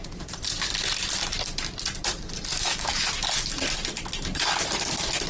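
Plastic wrapper of a Panini Flux basketball card pack crinkling in gloved hands as it is torn open. Irregular crackles, with louder bursts about one and a half seconds in and near the end.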